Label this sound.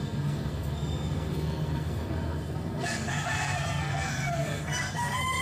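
rooster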